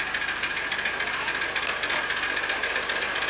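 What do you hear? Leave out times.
Miniature-railway locomotive running steadily along the track with a rapid, even beat, pulling a loaded riding car and growing slightly louder as it approaches.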